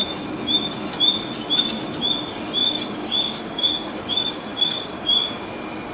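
A bird calling: a regular series of about eleven short, high chirps, about two a second, that stops about five seconds in, over a faint steady high whine.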